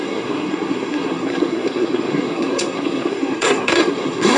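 A hammer striking a small piece of steel held in tongs on a makeshift anvil (an old hammer head): a few faint taps, then two sharp metal blows close together about three and a half seconds in, followed by a short rasping noise. Under it runs the steady rush of the forge's air blower.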